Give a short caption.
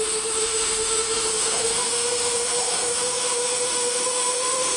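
Electric ducted fans on the blade tips of a model tip-jet helicopter rotor, whining steadily as the rotor spins. The pitch climbs slowly throughout.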